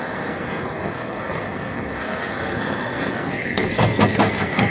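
Handheld LPG burner torch (a 'kompor bakar tikus') burning steadily with an even rushing noise while it heats car paint. About four seconds in, a quick run of knocks and scrapes from a paint scraper against the steel roof panel as the softened paint is lifted.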